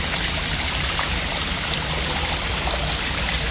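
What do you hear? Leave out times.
Water running steadily over rocks in a small cascade, trickling and splashing into a shallow pool.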